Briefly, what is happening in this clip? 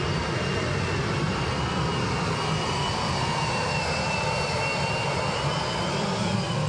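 Modified pulling tractor's turbine engine at full power under load, pitch climbing.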